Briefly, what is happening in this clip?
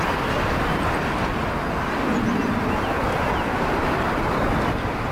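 Airbus A380-841's four Rolls-Royce Trent 970 turbofans on final approach: a loud, steady jet rumble.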